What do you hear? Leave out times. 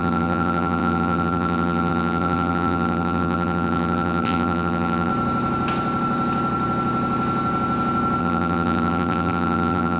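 Steady machine hum with a high whine running throughout.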